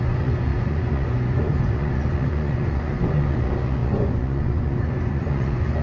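Cabin noise inside a JR Kyushu 813 series electric train running along the line: a steady rumble with a constant low hum and a faint high whine.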